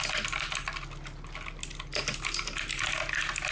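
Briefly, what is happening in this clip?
Typing on a backlit mechanical keyboard.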